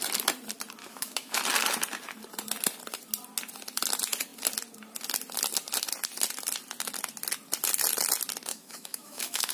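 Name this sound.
plastic packet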